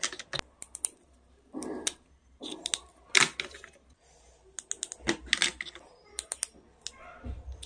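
Pencils and a marker being handled and set into a plastic pencil box: irregular clicks and taps of the items against the case, with a brief soft rustle about one and a half seconds in.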